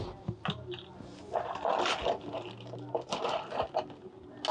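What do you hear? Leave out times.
Irregular clicks, knocks and rattles of barber tools and plastic clipper guards being rummaged through in an aluminium carrying case.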